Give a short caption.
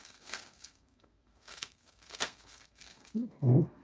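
Clear plastic bag crinkling in irregular bursts as it is handled and opened to pull out folded cloth sails.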